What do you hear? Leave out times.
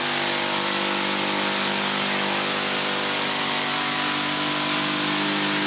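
Saito FG-20 single-cylinder four-stroke gasoline engine and propellers of a hybrid multirotor running steadily in hovering flight. The engine note rises and falls a few times as the throttle is worked.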